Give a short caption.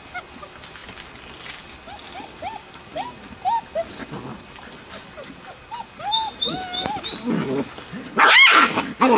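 A litter of seven-week-old German Shepherd puppies yipping and squealing in many short, high calls as they tussle over a rag toy.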